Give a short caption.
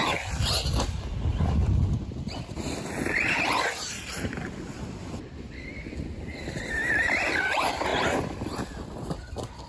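Electric motor of an FTX DR8 radio-controlled truck whining as it is driven nearby, the pitch rising and falling with throttle and passes.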